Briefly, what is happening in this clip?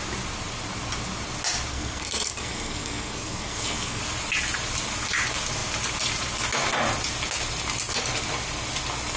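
Onions frying in coconut oil in a kadai, a steady sizzle, with scattered sharp knocks and scrapes of a utensil on the pan as eggs are cracked in and stirred.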